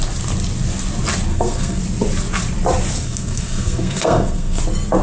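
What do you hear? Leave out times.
Glutinous rice flour dough being squeezed and kneaded by a gloved hand in a glass bowl: soft squishing and patting with scattered light taps.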